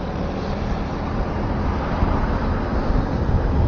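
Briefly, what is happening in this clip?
Small automatic motor scooter's engine running at riding speed, its note rising and falling with the throttle.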